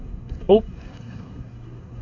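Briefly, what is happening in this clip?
Low rumbling wind and handling noise on a body-worn camera microphone while a lure is worked from the bank.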